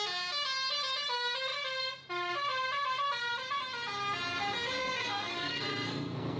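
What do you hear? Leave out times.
Bus telolet horn.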